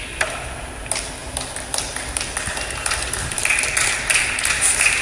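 Sharp click of a snooker cue tip striking the cue ball, then scattered light claps from the audience that grow denser after about three seconds.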